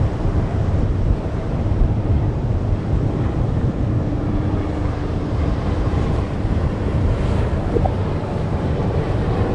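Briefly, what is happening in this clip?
Wind buffeting the microphone over breaking surf.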